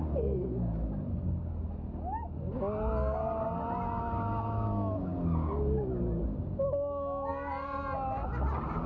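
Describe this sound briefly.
Amusement ride machinery running under load: a heavy rumble with a whine that rises and falls in three long swells as the ride swings.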